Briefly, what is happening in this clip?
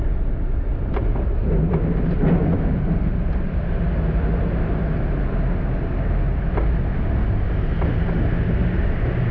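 Jeep Wrangler driving slowly, heard from inside the cab: a steady low engine and tyre rumble. A few sharp knocks come as the wheels cross onto the ferry's loading ramp.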